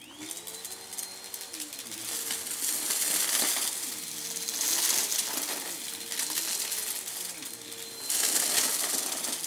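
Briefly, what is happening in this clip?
Upright vacuum cleaner running with its motor whining steadily while it sucks up a pile of crushed debris, the pieces rattling and crunching as they go up the nozzle.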